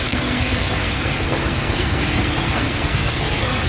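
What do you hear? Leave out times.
Chickens clucking and small birds chirping over a low steady rumble, with a few light clicks.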